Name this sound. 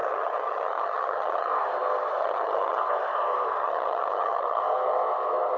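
static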